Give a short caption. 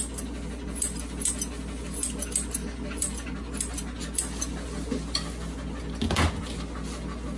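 Grooming scissors snipping a toy poodle's face hair.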